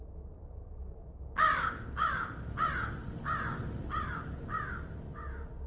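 A crow cawing, seven caws about 0.6 s apart starting about one and a half seconds in, each falling in pitch and each fainter than the one before, over a faint steady low background.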